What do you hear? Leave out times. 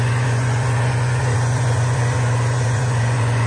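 John Deere pro stock pulling tractor's turbocharged diesel engine, revved up and down in short bursts.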